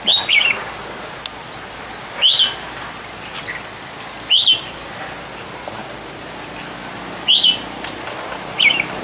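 Red-whiskered bulbuls calling: about five short, bright notes, each falling quickly in pitch, a couple of seconds apart. Faint rapid high ticking comes between them.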